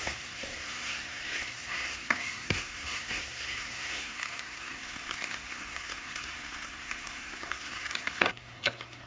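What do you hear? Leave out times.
A knife chops quickly on a cutting board, about six sharp strikes.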